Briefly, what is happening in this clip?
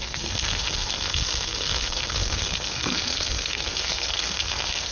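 Breadcrumb-coated chicken drumsticks deep-frying in hot oil in a large aluminium pan, giving a steady sizzle.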